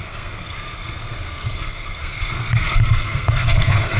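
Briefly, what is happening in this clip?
Skis sliding and carving over groomed snow, with wind rumbling on a body-worn action camera's microphone and a few sharp knocks.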